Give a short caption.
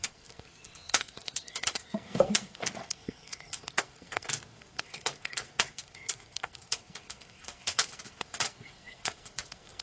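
Kindling fire of split wood and shavings burning in an iron fire bowl, crackling with frequent irregular sharp pops.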